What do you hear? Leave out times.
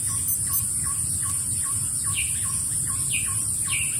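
Wild birds chirping and calling in short bursts.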